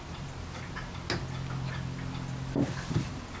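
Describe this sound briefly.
A few sharp plastic clicks and snips as side cutters nip a small part from a plastic model-kit sprue.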